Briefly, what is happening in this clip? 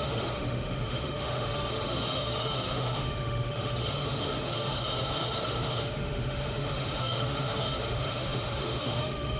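Pedestal grinder running with a steady hum while a blunt steel centre punch is ground to a point against the stone: a gritty, hissing grind that breaks off briefly a few times as the punch comes off the wheel.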